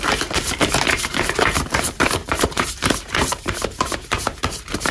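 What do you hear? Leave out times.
A deck of tarot cards being shuffled by hand: soft, rapid clicks and slaps of cards sliding against each other in runs, with a few brief pauses.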